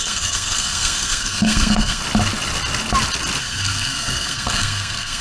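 Steady hiss of spraying and running water in a shallow water-park splash pool, with a few sharp knocks, most of them clustered about two seconds in.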